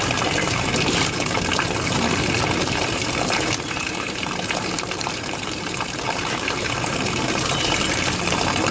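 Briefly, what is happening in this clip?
Water running steadily from a garden hose, an even gush of noise that does not let up.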